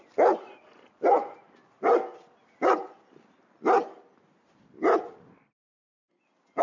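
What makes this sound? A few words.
dog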